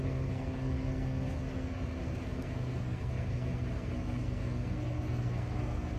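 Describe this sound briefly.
A steady low mechanical hum with a slowly wavering pitch, like an engine idling.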